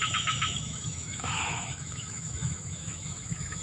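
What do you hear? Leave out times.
Swamp insects shrilling steadily on one continuous high tone, with fainter wavering chirps lower down.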